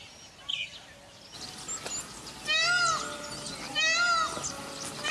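Indian peafowl calling: three loud, wailing, cat-like cries about a second and a half apart, each rising and then falling in pitch, starting about two seconds in.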